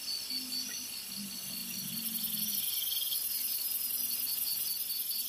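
Crickets and other night insects chirping in a steady, evenly pulsed trill, with a faint low drone under them for a couple of seconds near the start.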